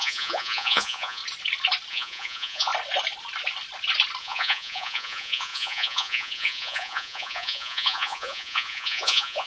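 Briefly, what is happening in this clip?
Water trickling and dripping from a rock overhang into a shallow pool.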